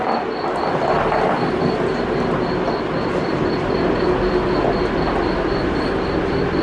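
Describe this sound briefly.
The 2.5-litre four-cylinder engine of a 2014 Scion tC running at low revs as the car creeps forward. There is a steady hum.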